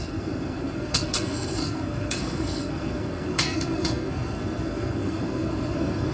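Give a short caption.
Metal spatula clinking and scraping in a carbon-steel wok of heating oil.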